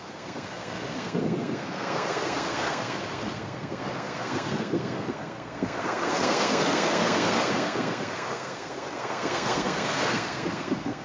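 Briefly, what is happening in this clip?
Wind buffeting the microphone on open sea, with waves washing against a boat's hull in surges.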